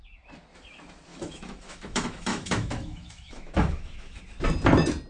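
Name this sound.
demolition knocks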